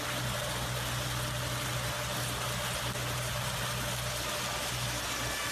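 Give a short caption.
Johnson outboard motor running steadily at cruising speed, a constant drone with the rush and churn of water from the boat's wake.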